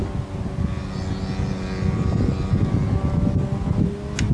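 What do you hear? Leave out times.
DLE 55cc single-cylinder two-stroke gasoline engine of a 30% Sbach 300 RC aerobatic plane, turning a 23x8 wooden propeller, running steadily in flight overhead.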